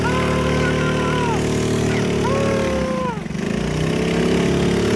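Small engines of bumper boats running steadily, dipping in pitch and coming back up about three and a half seconds in. Two drawn-out cries are heard over them.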